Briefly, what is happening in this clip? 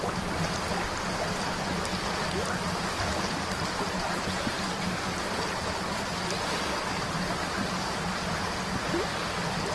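Steady rushing of a stream.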